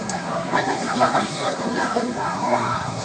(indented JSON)
{
  "title": "Via Felice Cavallotti, Massa MS, Italia - La bottega",
  "date": "2017-08-10 11:52:00",
  "description": "Una bambina ha bisogno di qualcosa per le punture delle zanzare.",
  "latitude": "44.04",
  "longitude": "10.14",
  "altitude": "64",
  "timezone": "Europe/Rome"
}